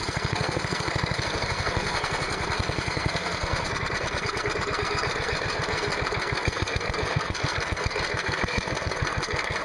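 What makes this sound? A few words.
small engine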